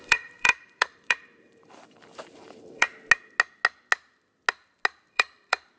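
Baton striking the spine of a knife, driving the blade into the end of a green wooden stick to split it: sharp, ringing taps about three a second, a short run of five, a pause, then about ten more.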